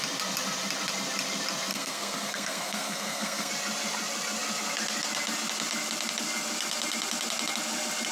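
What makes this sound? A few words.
mallet and chisel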